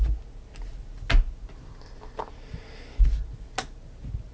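Stacks of trading cards being set down and squared on a tabletop: a few sharp clicks and knocks, one with a soft low thump, and a brief faint rustle of cards sliding between them.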